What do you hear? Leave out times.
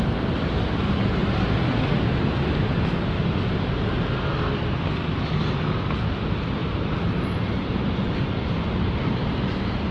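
Steady road traffic noise with low wind rumble on the phone's microphone.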